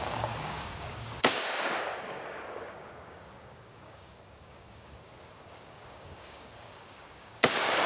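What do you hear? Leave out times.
AR-15 rifle with a 5.56 upper fired as single shots.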